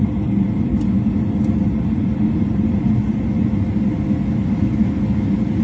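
Goodman two-stage high-efficiency propane furnace running on low fire: its burners, inducer and blower make a steady low rumble.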